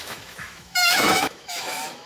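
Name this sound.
cricket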